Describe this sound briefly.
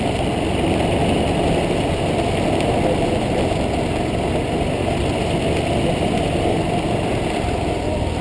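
Golf cart driving on a dirt road, its small engine running steadily, picked up by a camera mounted on the cart's side.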